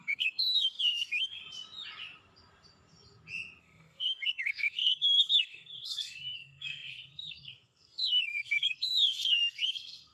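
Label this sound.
magpie-robin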